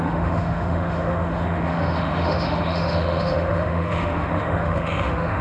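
Steady low background rumble with a constant hum, from an unseen source. About two seconds in, a bird chirps several times in quick succession.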